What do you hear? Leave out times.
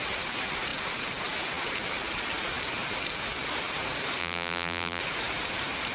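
Heavy tropical downpour.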